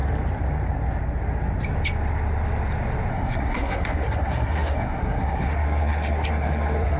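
Sportfishing boat's engines running steadily under a rush of wind and water, with scattered sharp clicks and knocks.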